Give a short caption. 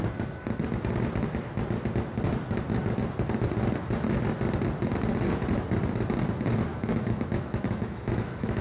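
Festival fireworks display in full barrage: a dense, unbroken stream of rapid bangs and crackling from shells bursting overhead, loud throughout with no pause.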